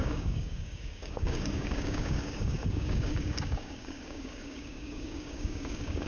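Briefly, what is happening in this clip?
Mountain bike descending a dirt jump trail at speed: wind buffeting the microphone over tyres rolling on packed dirt, with the bike's chain and frame rattling over bumps.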